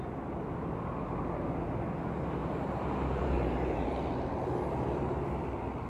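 Road traffic heard from a moving bicycle: cars and vans passing close by, with steady wind and road noise, and a deeper rumble swelling about two and a half seconds in and fading a second and a half later.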